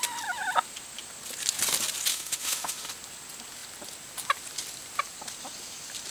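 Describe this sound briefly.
Chickens, a rooster and hens, clucking.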